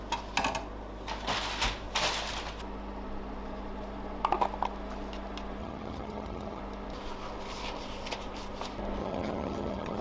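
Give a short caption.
Kitchen work sounds: scattered knocks and clatter of utensils, trays and a knife on a wooden cutting board as brisket is sliced and sides are served, over a steady low hum.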